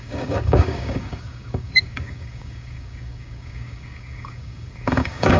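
Plastic clicks and knocks from handling a Kill A Watt EZ plug-in power meter and pressing its buttons, with two sharp knocks, the louder near the end. A faint steady low hum runs underneath, and a short high beep sounds about one and a half seconds in.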